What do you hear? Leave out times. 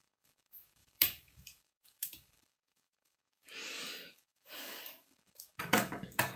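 K'nex plastic rods and connectors clicking and snapping as they are handled and fitted together by hand, with scattered sharp clicks.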